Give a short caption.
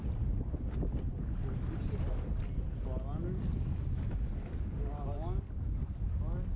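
Wind buffeting the microphone, a loud steady rumble.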